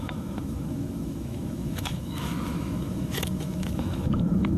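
Brisa Hiking 75 knife blade shaving bark off a wooden stick: a few sharp clicks and a short scraping stroke as the blade bites and slides, over a low steady rumble.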